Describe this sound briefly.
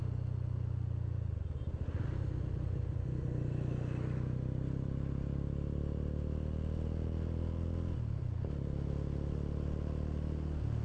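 Mahindra Mojo's 295 cc single-cylinder engine pulling under way, its exhaust note climbing with the revs and dropping briefly several times, as at gear changes.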